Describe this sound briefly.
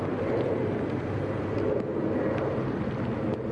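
A motor running steadily, a low drone with no change in pitch.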